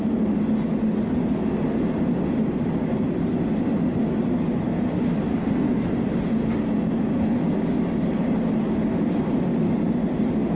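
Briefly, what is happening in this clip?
Moscow metro train running at speed through a tunnel, heard from inside the car: a steady rumble of wheels and running gear.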